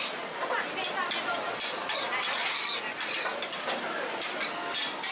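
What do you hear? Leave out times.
Metal spatula scraping and clattering repeatedly across a large flat griddle, pushing fried rice together and scooping it onto a plate, with the food sizzling on the hot surface.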